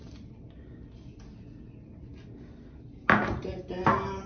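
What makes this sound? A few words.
water splash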